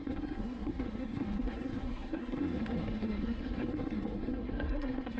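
Mountain bike rolling down a dirt trail: a steady rush of tyre noise over dirt and stones, with wind on the microphone and the bike rattling.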